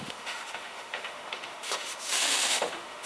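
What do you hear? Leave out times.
Rustling and scattered clicks from the camera being handled and moved.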